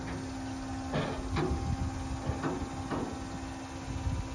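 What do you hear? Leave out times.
1993 Honda Acty mini truck's dump bed tipping up with the engine idling: a steady hum from the lift mechanism, with a few knocks from the bed along the way.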